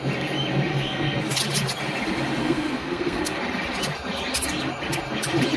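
Scattered small metallic clicks and ticks as a watch mainspring is handled and worked into a 3D-printed mainspring winder, over the steady hum of a 3D printer running in the background.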